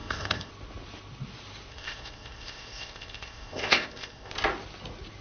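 Coins and a magnifying glass handled on a desk: a few scattered light clicks and taps.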